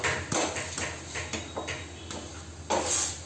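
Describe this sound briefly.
Metal tongs and utensils clinking and knocking on an iron tawa over a gas stove as a paratha is turned. Several separate sharp clicks and knocks come through.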